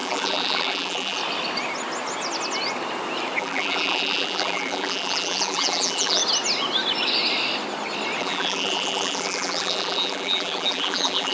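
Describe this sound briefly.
A spring swamp chorus of several songbirds singing over one another, short phrases following each other without a break over steady background noise.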